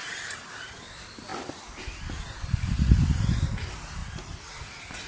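A 1:10 scale electric RC rally car running on the course, with a high hiss and a motor whine that rises and falls. It is loudest about three seconds in as it passes close, with a low rumble under it.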